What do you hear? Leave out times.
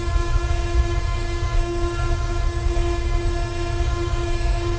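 A steady low electrical hum from the recording's sound chain, with faint constant tones above it.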